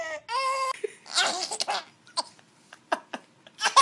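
A baby crying, two short falling wails in the first second, then after a quiet stretch a young infant laughing in loud bursts near the end.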